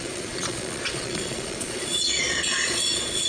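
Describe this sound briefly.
A few light clicks and scrapes of metal forks on a plate of fried rice, with chewing.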